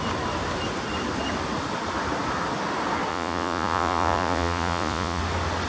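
Distant freight train of container wagons rolling past, a steady low rumble that swells slightly about four seconds in, mixed with wind noise.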